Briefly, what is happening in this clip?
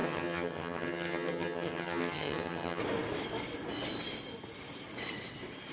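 Arriva CrossCountry Class 221 Super Voyager and Class 220 Voyager diesel-electric units, nine cars, arriving under the rumble of their underfloor diesel engines.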